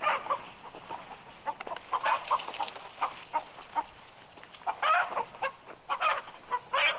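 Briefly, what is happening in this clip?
Chickens clucking, short irregular calls that come in several bursts.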